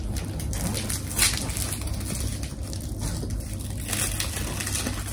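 Crinkling and tearing of a sweet's wrapper as it is opened by hand, in faint, irregular bursts.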